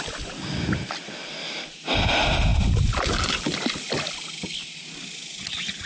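A hooked bass being landed into a kayak: a burst of splashing and rustling about one and a half seconds in, then quieter handling noise with a sharp click near the end.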